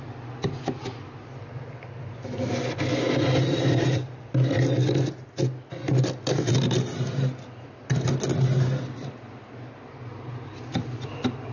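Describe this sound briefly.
Rim of a glass cup scraping through thick, soft freezer frost in quick repeated strokes, in two long runs with a quieter pause between them, over a steady low hum.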